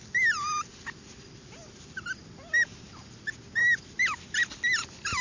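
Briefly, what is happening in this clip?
Boston Terrier puppy whining.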